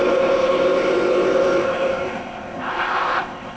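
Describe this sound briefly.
Tongde 1/16 M60A3 RC tank's electric drive motors and gearboxes whining as it turns on its tracks.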